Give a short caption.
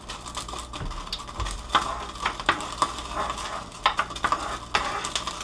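Spatula moving olive oil around a nonstick frying pan, light scraping with scattered small clicks and taps against the pan.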